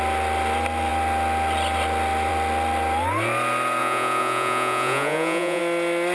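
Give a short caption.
Small FPV drone's electric motors and propellers humming at a steady pitch.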